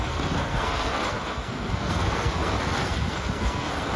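Hot spring water bubbling and churning steadily where it wells up at the vent, with wind buffeting the microphone.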